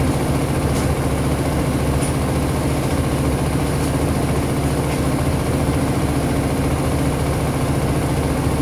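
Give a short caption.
Panasonic Ag+ 16 kg top-load washing machine in its spin cycle, the drum spinning a load of towels fast with a steady motor and drum hum.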